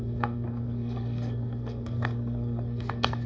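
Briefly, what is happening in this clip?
Small scratches, scrapes and taps of sculpting tools working Sculpey polymer clay, scattered irregularly over a steady low hum.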